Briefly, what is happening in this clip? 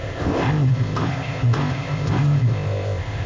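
Exhaust of a 2016 Honda Civic's turbocharged four-cylinder engine idling steadily.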